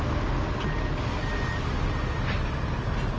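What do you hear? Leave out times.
Steady rumble of idling diesel trucks at the roadside, with a few short knocks as plastic traffic cones are picked up.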